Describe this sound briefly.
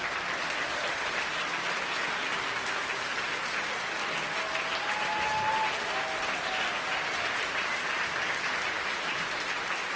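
Large audience applauding steadily after an orchestral and choral performance, with a few voices calling out above the clapping now and then.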